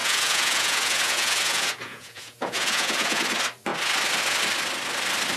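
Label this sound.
sanding block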